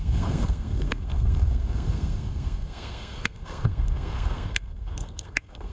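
Wind buffeting the microphone, with several sharp snips of hand pruning shears cutting off small shoots from an apple branch.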